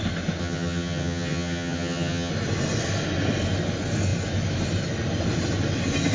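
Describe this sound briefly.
Double-stack intermodal container cars of a freight train rolling steadily past. The wheels rumble continuously, with rapid clicking over the rail joints.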